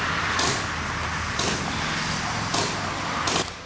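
Four paintball marker shots, sharp pops roughly a second apart, over a steady hiss that drops away near the end.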